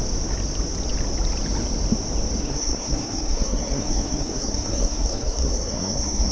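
Creekside ambience: a steady high-pitched insect drone over a low, uneven rumbling noise of moving air and water.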